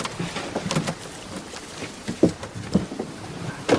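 A rope fishing net being gathered up and passed over in a wooden boat: soft rustling with a few light knocks scattered through it.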